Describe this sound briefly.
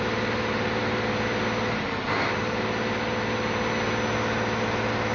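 DAF XF 95.430's six-cylinder diesel engine idling steadily.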